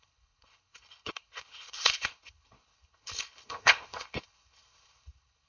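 Sketchbook pages being turned and handled: paper rustling and flapping in a few short bursts, the loudest about three and a half seconds in.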